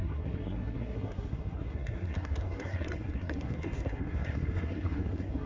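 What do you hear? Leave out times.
A low, steady mechanical drone with a pulsing texture, like an engine or rotor, carrying under outdoor voices.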